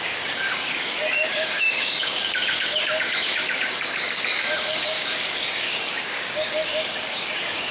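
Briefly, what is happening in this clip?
Many songbirds singing over one another in chirps and trills, with a low short call repeating steadily underneath.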